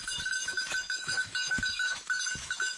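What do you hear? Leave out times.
A small bell on a bird dog's collar jingling continuously as the dog moves, over footsteps in dry fallen leaves.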